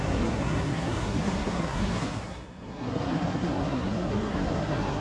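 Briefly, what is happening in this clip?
Sea surf washing and breaking on the shore, mixed with gusty wind buffeting the microphone.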